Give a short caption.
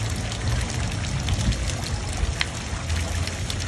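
Ornamental fountain: water falling in many thin streams from the upper basin and splashing steadily onto the figures and into the pool below.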